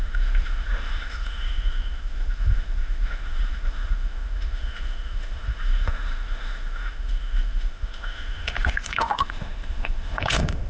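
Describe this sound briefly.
Sea water sloshing and gurgling around a camera held at the surface, heard muffled under a steady low drone.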